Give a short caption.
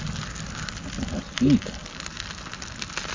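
Salmon and foil-wrapped asparagus sizzling and crackling on a charcoal kettle grill over hot briquettes: a steady hiss scattered with small pops.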